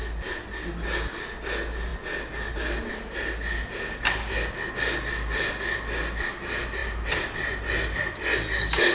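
A woman breathing fast and shakily in fear, with quick sharp breaths and gasps, over a steady faint high whine and low hum.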